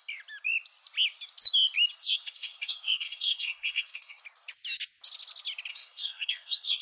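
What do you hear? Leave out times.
Eurasian blackcap singing: fast, continuous, varied warbling.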